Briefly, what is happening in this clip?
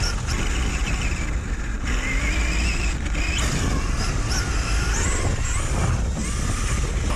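Onboard sound of a Kyosho USA-1 VE electric monster truck being driven hard. A high motor and drivetrain whine rises and falls with the throttle, over a steady rush of wind on the camera and the tyres crackling over leaves and rough ground.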